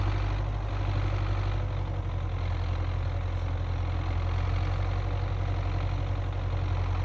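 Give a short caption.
Belarus 820 tractor's four-cylinder diesel engine running steadily as it slowly pulls a heavily loaded cassava trailer.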